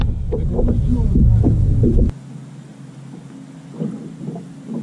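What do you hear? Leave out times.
Wind rumbling on the microphone over a boat on choppy water, with irregular slaps of small waves against the hull.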